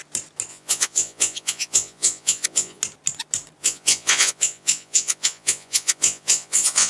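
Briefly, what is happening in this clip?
Hobby nippers snipping plastic model-kit parts off their runners.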